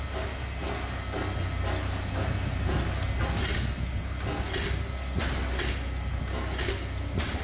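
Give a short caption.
15 hp Pattin Bros. Ekonomy stationary gas engine running, its big flywheels turning: a deep low rumble that swells and fades.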